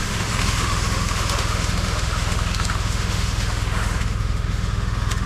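Water pouring in a steady stream over the low, steady hum of an engine running throughout.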